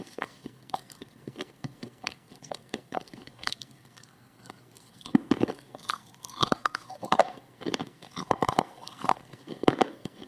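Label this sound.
chewing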